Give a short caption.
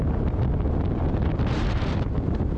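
Steady, loud wind rushing over the microphone of a 125 cc scooter moving at highway speed.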